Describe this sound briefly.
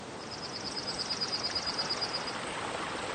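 Outdoor nature ambience.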